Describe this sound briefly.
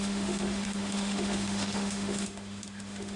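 Small steel parts, bolts and a spanner clicking and clinking as a bracket is fitted and bolted onto the mast of a faceting machine, over a steady low hum.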